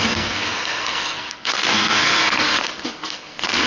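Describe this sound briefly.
Tools clicking and knocking as they are handled.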